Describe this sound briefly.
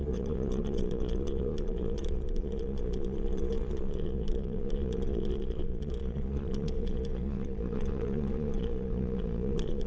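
Steady wind rush on the camera microphone and tyre noise on asphalt from a road bike ridden at about 38 km/h, with frequent small rattling clicks.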